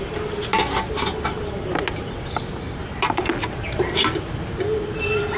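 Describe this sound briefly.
Steel plate and metal pot clinking and knocking against each other as they are handled, several sharp clinks scattered through.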